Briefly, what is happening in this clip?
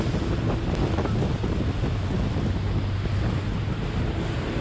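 Jet boat engine running under load while the boat powers through rapids, with rushing whitewater and wind buffeting the microphone. The engine note steps up and down several times as the throttle changes.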